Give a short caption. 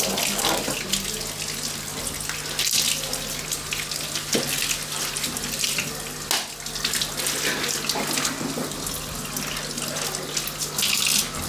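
Handheld shower sprayer running water over a head of hair into a salon sink, with uneven splashing.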